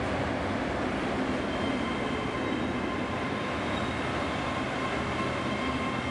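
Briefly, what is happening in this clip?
Great Western Railway Hitachi intercity train running slowly into the platform: a steady rumble of wheels on rail.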